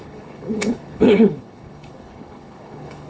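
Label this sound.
human voice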